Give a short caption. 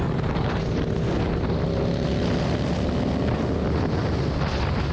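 Motorcycle engine running at highway cruising speed under heavy wind noise on the microphone, a steady low drone whose pitch rises and falls gently a few times.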